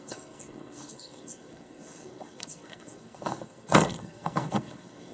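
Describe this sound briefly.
Light clicks and ticks from a small homemade popsicle-stick bow shooting bamboo-skewer arrows at a bamboo-and-wood target.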